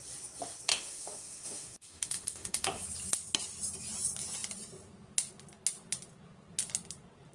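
Flax seeds crackling and popping as they dry-roast in a kadai, stirred with a wooden spatula. At first there is a steady sizzle with a few clicks; from about two seconds in, many sharp pops come in quick clusters. The popping is the sign that the seeds are well roasted.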